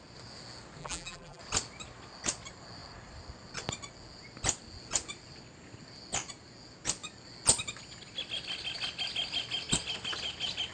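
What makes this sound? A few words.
marmoset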